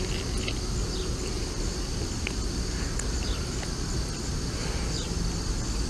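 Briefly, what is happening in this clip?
Outdoor pond-side ambience: a steady high-pitched chorus of insects.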